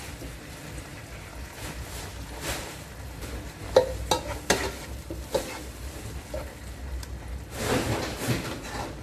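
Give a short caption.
Corned beef with garlic and onion sizzling in a nonstick pot while a spatula stirs and scrapes through it, with scattered knocks of the spatula against the pot.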